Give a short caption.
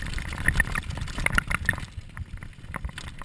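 Mountain bike ridden fast over a rough gravel and dirt trail: a constant clatter of rapid knocks and rattles from the bike and its mounted camera over bumps, on top of a low rumble of tyres and air over the microphone.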